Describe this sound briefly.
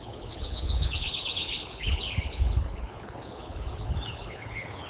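Songbirds singing in a forest.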